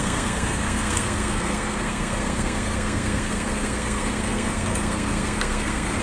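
An engine idling steadily, a low even hum, with a faint click about a second in.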